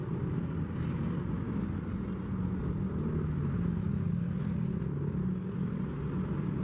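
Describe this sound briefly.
Steady road-traffic and engine noise, motorcycles and cars among it.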